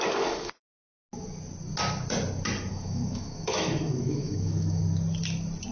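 Raw egg tapped against the rim of a stainless-steel bowl to crack its shell: three sharp taps about a third of a second apart, then a few more scattered taps and cracks as the shell is broken open. Before that, a steel spatula scrapes briefly in a pan, and the sound drops out for a moment at an edit.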